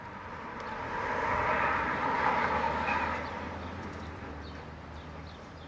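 A vehicle passing on the street: a broad rush that swells over about a second and a half, holds, then fades away over the next couple of seconds.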